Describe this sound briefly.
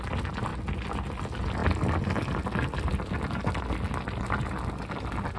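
Pork and leeks simmering in their own released juices in an enamelled cast-iron pot, bubbling steadily.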